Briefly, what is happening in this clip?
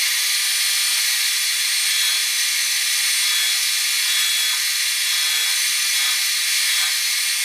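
Metal lathe running steadily, a high whine with several steady tones, turning a small metal part.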